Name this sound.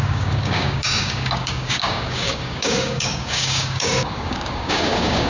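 hand tools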